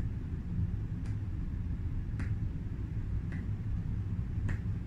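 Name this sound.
ticking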